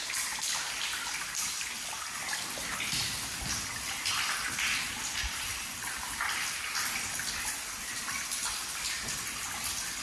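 Running water: a steady, even rush with irregular louder moments.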